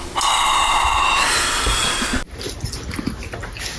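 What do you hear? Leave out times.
Heavy, drawn-out breaths: two long gasping exhales and inhales through the mouth, the kind of panting that follows the burn of extremely spicy noodles.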